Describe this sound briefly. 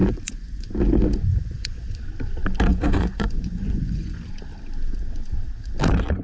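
Underwater sound through a diver's camera: a low, rumbling rush of moving water with many scattered sharp clicks and knocks.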